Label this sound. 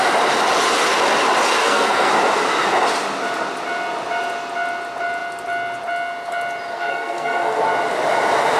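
train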